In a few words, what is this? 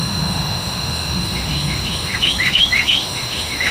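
thunder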